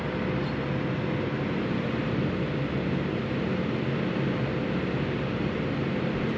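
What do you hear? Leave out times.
Airbus A320-214 cabin noise in flight: the steady drone of the CFM56 engines and the airflow around the fuselage, with a constant low hum.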